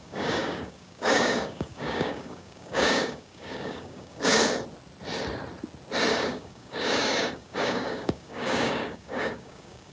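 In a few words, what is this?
breathing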